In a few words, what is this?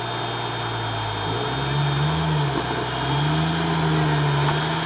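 jeep engine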